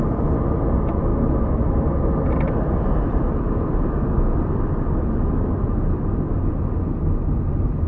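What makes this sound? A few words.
car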